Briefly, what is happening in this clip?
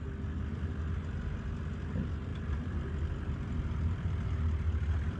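Toyota LandCruiser 70-series engine pulling at low speed as the four-wheel drive climbs a wet off-road track, growing louder through the climb. Occasional knocks sound over the engine.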